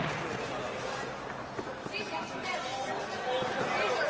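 Indistinct chatter of several people in a large indoor sports hall, with no clear words, opening with a sudden sharp thump.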